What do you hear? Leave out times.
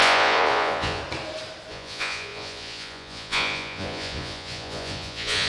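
A sudden loud bang with a long trailing decay.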